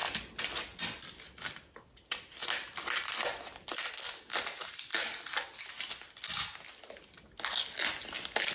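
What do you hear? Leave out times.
Thin plastic wrap on frozen fish fillets crinkling and tearing as it is pulled open by hand, an irregular run of crackling rustles with a few sharper, louder crackles along the way.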